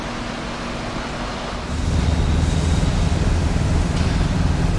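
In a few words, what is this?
forklift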